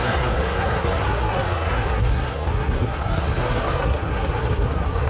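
Boeing 767-338ER's twin GE CF6-80C2 turbofan engines running loud and steady through touchdown and the landing roll, with a high whine over the rushing jet noise.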